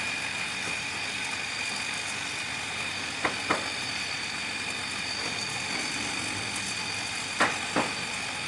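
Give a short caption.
Wood lathe running steadily with a constant high motor whine as the turned wood spins.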